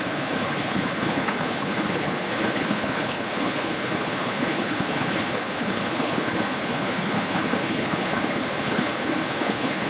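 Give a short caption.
1998 Chevrolet C1500's 5.0-litre (305) V8 running steadily at idle, warming up on its first run after an intake manifold gasket replacement.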